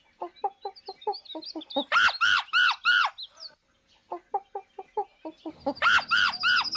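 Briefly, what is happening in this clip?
A flock of chickens clucking and calling, with a rooster crowing.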